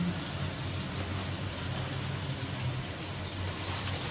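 Steady sizzle of flour-coated chicken pieces deep-frying in hot oil over a medium flame.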